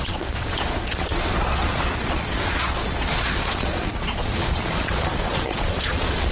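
Close-up eating sounds of snow crab: shells cracking and clicking as legs are pulled apart, with crab meat sucked out and chewed. There is a short louder slurp about two and a half seconds in.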